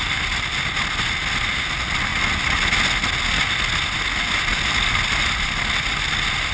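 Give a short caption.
Land yacht running fast across a hard dry lake bed: steady wind rushing over the camera microphone over a low rumble from the wheels rolling on the playa.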